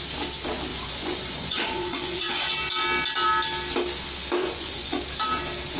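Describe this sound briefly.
Sliced onions sizzling in hot oil in an aluminium pot, being sautéed on a high flame.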